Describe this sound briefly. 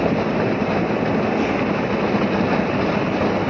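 Steady rumble of ship's engines and machinery with a constant low hum, among icebreaking vessels.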